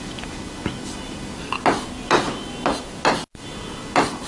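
Marker pen knocking and scraping on a whiteboard while drawing, about five short sharp strokes from roughly two seconds in.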